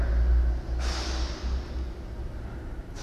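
A man breathing close to the microphone: two soft, noisy breaths, one about a second in lasting about a second, and another near the end.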